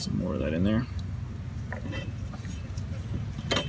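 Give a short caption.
A few faint, sharp metallic clicks and clinks of tools and parts being handled, over a steady low hum.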